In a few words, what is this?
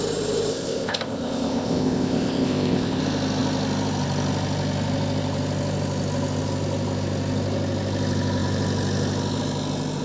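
diesel engine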